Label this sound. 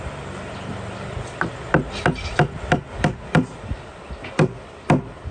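mallet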